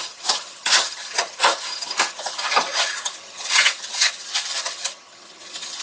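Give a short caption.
Plastic packaging and bubble wrap crinkling and rustling as wrapped studio lighting gear is handled and unpacked, in irregular crackling bursts.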